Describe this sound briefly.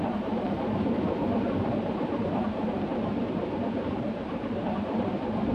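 Steady running noise of a train in motion.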